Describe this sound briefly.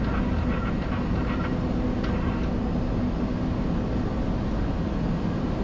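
Steady flight-deck noise of an Embraer E-190 on approach: airflow and engine hum.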